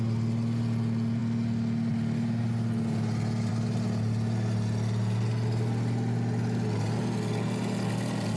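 International 460 tractor's six-cylinder engine running at a steady speed, its pitch dipping briefly near the end.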